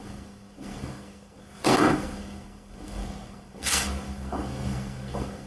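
Metal jewellery pliers being handled and set down on a cutting mat while working small steel jump rings: a sharp knock about one and a half seconds in, another about three and a half seconds in, and fainter clicks between.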